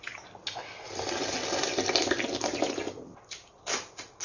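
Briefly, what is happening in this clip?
Wet eating sounds from a bowl of cold raw-fish soup (mulhoe): two stretches of slurping.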